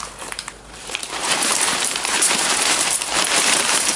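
A plastic bag rustling, then from about a second in a steady rush of cornflakes pouring from the bag into a ceramic bowl.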